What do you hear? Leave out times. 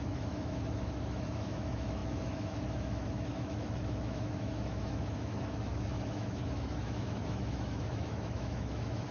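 A large boat's engine running steadily, a low drone with a constant hum, under the loud, even rush of churning wake water behind the stern.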